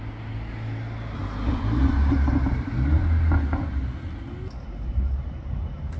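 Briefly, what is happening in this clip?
City street traffic.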